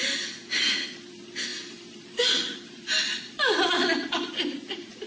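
A woman sobbing: several short breathy gasps, then about halfway through a longer sob that falls in pitch.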